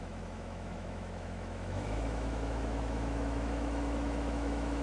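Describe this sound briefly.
Iveco diesel engine of a tracked digger derrick running while its hydraulics move the boom.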